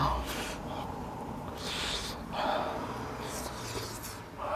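A man eating a roasted potato close to the microphone: a few short chewing and breathing sounds, one near the start, two in the middle and one near the end.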